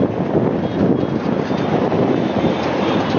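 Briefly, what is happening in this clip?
Steady road traffic noise.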